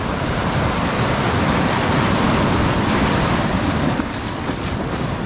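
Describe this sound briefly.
Sea waves washing onto a beach.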